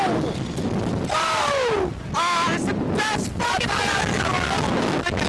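Riders on a Slingshot reverse-bungee ride screaming: a long held scream that breaks off about half a second in, then a falling cry and shorter yells. Wind rushes over the on-board microphone as the capsule swings.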